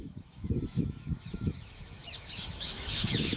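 Birds squawking, a few calls at first and then many short, harsh calls overlapping from about two seconds in, over irregular low rumbles.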